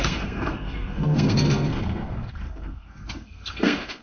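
Camper van door being opened and someone climbing in: a rushing, rumbling noise for about three seconds, then a few sharp clicks and a knock near the end.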